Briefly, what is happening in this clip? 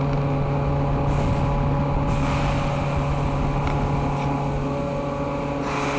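Loud, steady hum of running industrial machinery, a constant low tone with many even overtones.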